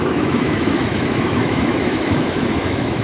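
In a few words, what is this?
ocean waves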